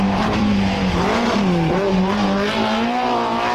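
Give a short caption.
Rally car engines at full throttle. First a Mitsubishi Lancer Evolution's turbocharged four-cylinder accelerates hard, its pitch climbing and dropping back at several quick gear changes.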